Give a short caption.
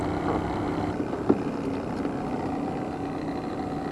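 Small boat's engine running steadily at low revs.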